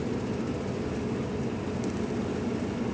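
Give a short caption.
Steady low drone of a passenger ship's machinery heard inside the vessel while it is underway, an even hum with a couple of held low tones.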